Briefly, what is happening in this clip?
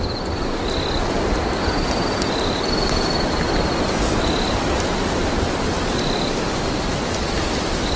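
Wood fire crackling in a stove's firebox.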